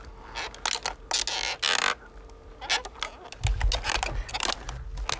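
A piece of bamboo from an old chair worked by hand as a Foley creak: a run of short, irregular creaks and scrapes with a longer rasp about one and a half seconds in. A low rumble joins about three and a half seconds in and lasts a second or so.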